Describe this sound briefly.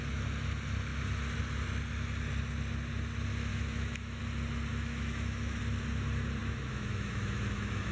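Schlüter Super Trac 2200 TVL-LS tractor's six-cylinder Liebherr diesel running steadily under load, pulling a six-furrow reversible plough through the soil.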